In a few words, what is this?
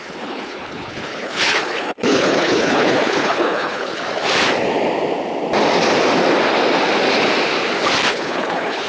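waves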